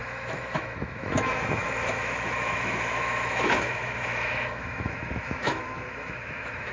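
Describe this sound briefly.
Caterpillar hydraulic excavator's diesel engine running under load while it digs soil, with repeated sharp clanks and knocks from the bucket and linkage.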